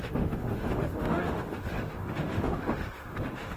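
Wind buffeting the microphone of a body-worn camera on the move, a rough, fluctuating rumble.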